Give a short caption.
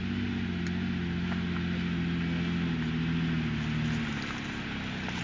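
2000 Ford Explorer's engine running steadily under light load as the truck crawls up a rutted trail.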